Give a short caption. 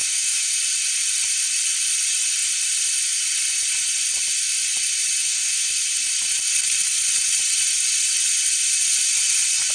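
Gas torch flame heating a crucible of silver and brass scrap, heard as a steady, thin, high hiss with no low end.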